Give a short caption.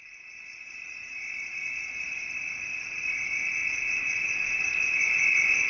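Steady, high insect-like chirring with an even pulse.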